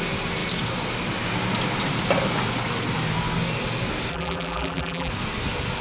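Steady mechanical din of a claw crane machine and its surroundings while the claw moves, with a few sharp clicks near the start and about one and a half seconds in.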